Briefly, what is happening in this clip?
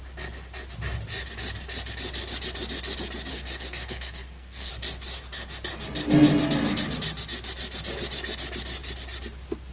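Felt-tip marker scratching on paper in rapid colouring strokes, with a few short pauses.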